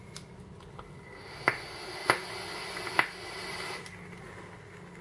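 Coil Art Azeroth rebuildable dripping atomizer with a 0.15-ohm coil, fired on a Geekvape Aegis box mod during a puff. It hisses and sizzles for about two and a half seconds, starting about a second in, with three sharp pops from the hot coil along the way.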